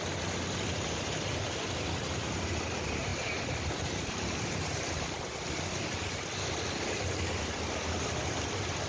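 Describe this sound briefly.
Fast-flowing floodwater rushing across a road, a steady churning wash, with wind rumbling on the microphone.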